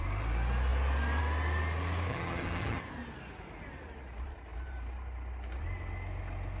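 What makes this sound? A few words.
garbage truck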